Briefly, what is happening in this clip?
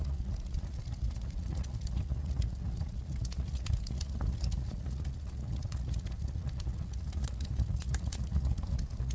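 Fire crackling with frequent small pops over a low, steady rumble.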